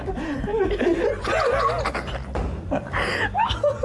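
People laughing, with wavering laughs about a second in and a breathy burst a little after three seconds, in reaction to a bad-tasting snack.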